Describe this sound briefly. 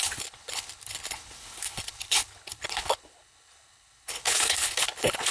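Crinkling and rustling of a cardboard sandwich box and paper wrapper, with biting and chewing into a crispy chicken sandwich.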